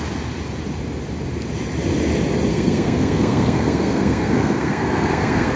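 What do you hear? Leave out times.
Surf on a rough sea.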